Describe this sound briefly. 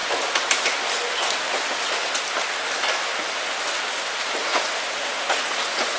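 Rain falling on a window pane: a steady hiss with many separate drops tapping sharply against the glass.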